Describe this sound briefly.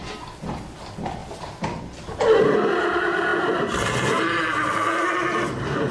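A horse neighing.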